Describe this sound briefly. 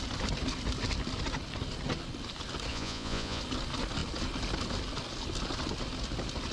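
Santa Cruz Bronson mountain bike rolling fast down a rocky, muddy singletrack: steady tyre rumble over stones and the chatter and rattle of the bike's frame and parts.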